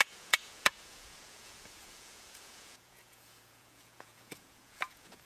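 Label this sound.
hatchet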